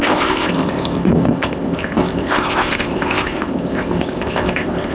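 Water lapping and slapping against a kayak hull, with a steady low wind rumble on the microphone and one louder thump about a second in.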